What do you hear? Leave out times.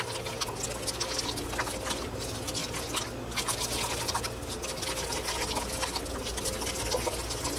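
Small wire whisk beating egg and cream into mug-cake batter in a glass mug: a quick, irregular run of faint clicks and scrapes of the wires against the glass.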